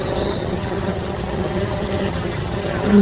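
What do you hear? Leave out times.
Honey bees buzzing at the hive entrance: a steady, wavering hum of many wingbeats.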